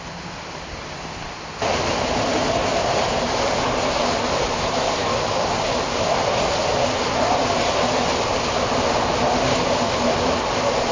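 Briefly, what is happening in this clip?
Tropical storm wind and rain.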